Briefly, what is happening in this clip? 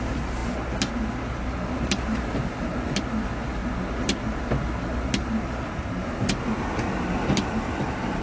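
All-wheel-drive car driving slowly through deep, unplowed snow, heard from inside the cabin: a steady rumble of engine and tyres in the snow.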